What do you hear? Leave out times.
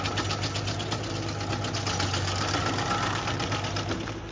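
Carlton stump grinder running hard with its cutter wheel chewing into a tree stump: a steady engine under load with the rattle of the teeth and chips.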